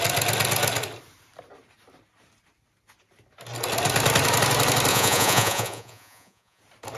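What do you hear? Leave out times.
Singer 4411 Heavy Duty sewing machine stitching a long seam through balloon fabric in three runs of steady stitching with short pauses between.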